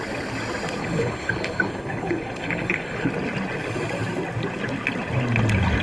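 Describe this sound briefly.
Underwater sound heard through a camera's waterproof housing: scuba divers breathing on their regulators, with exhaled bubbles gurgling and rushing in swells.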